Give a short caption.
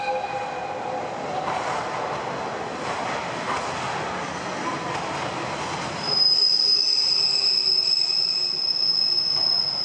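JR Hokkaido 731 series electric multiple unit running slowly through the station, its wheels squealing.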